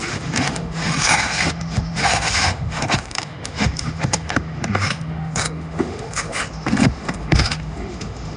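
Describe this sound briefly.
Asphalt roof shingles scraping and rubbing as a flat pry bar is worked under them to break their seal strips and lift them, in a brittleness test of aged shingles.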